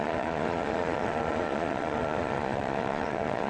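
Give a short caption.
EP2K electric passenger locomotive at a platform, its machinery humming steadily with several held tones over a wash of noise.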